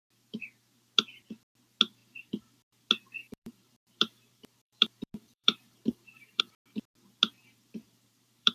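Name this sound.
stylus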